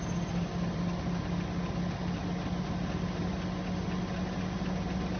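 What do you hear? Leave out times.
Bosch Maxx front-loading washing machine spinning.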